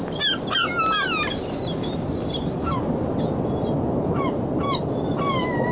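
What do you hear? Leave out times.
Gulls calling: three long runs of rapid, evenly repeated calls.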